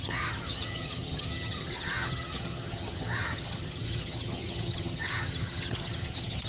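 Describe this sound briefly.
Birds calling in woodland.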